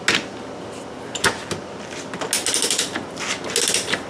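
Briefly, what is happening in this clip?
Socket ratchet wrench clicking in short bursts.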